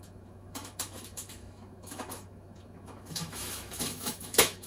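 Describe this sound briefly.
Statue packaging being handled.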